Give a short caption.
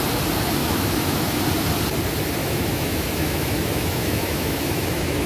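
Waterfall.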